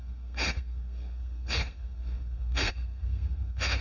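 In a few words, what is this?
breathing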